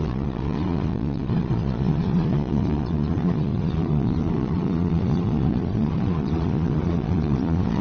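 Freight train of container flat wagons and open gondola wagons rolling past: a steady low rumble of wheels on rail.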